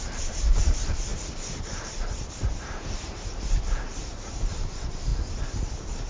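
A cloth rubbing chalk off a blackboard: a run of quick, repeated wiping strokes, a steady scratchy swishing.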